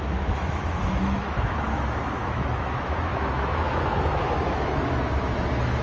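Steady street traffic rumble, with a box delivery truck driving past.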